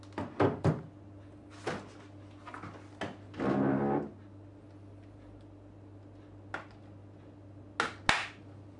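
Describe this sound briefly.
Irregular plastic clicks and knocks from a Samsung NP300V5A laptop's case as its top panel is pressed along the edges and snapped into place and the laptop is handled. A screwdriver is set down on the bench. A steady low hum runs underneath.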